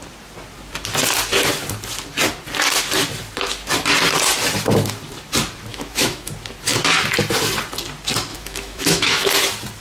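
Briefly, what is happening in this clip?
Hands squeezing, pressing and folding a large lump of pink slime.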